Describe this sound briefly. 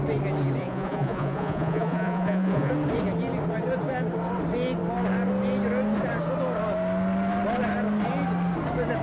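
Ford Focus WRC rally car's turbocharged four-cylinder engine heard from inside the cockpit, revving hard under full acceleration. Its pitch climbs and drops back again and again as the driver shifts gears and lifts for corners.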